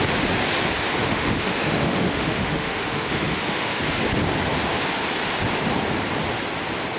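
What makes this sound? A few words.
wind and surf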